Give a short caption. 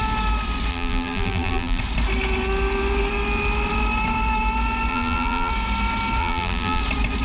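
Side-by-side UTV engine and drivetrain whining under way on a dirt trail, its pitch rising and falling in long slow sweeps as the speed changes, over a steady low rumble.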